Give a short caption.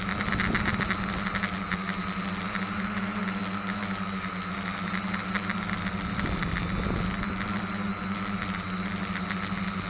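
SK450 quadcopter's four brushless motors and propellers whirring steadily in flight, heard through the camera mounted on the quad, with a constant high whine and frequent crackling over the hum.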